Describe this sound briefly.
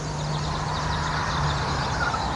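Forest ambience: a steady, faint outdoor background with faint bird calls and a few light clicks and knocks.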